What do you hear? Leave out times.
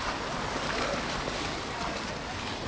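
Steady splashing of a young child swimming butterfly in flippers close by, arms and dolphin kick churning the water.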